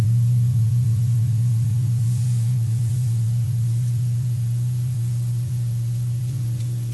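Tuned planet moon gong sounding under felt-headed mallets: a deep, steady hum with fainter ringing tones above it, slowly dying away, and a soft new stroke near the end.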